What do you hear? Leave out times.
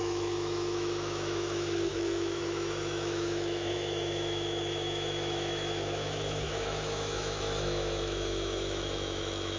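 Porter-Cable corded jigsaw running continuously as its blade cuts around the top of a 55-gallon plastic drum.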